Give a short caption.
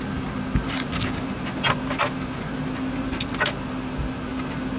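Scattered light clicks and taps of wires and small hand tools being handled over an open wah pedal.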